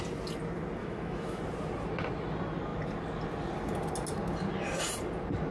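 Phone handling noise: fabric and skin brushing against the phone's microphone, with a few light taps and a short brushing sound about four and a half seconds in, over a steady low hum.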